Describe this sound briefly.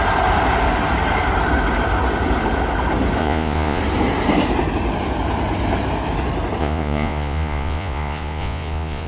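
InterCity 125 high-speed diesel train passing the platform at speed.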